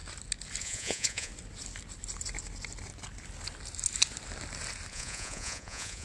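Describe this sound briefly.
Dry pine needles and twigs rustling and crackling as a gloved hand and knife work around mushrooms in the forest litter.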